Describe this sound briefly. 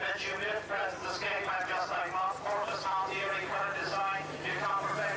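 Race commentary.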